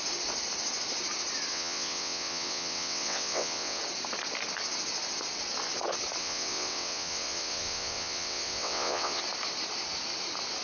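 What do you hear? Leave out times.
A chorus of cicadas buzzing, a steady high-pitched drone. A few short crunches of footsteps on track ballast stones break through it.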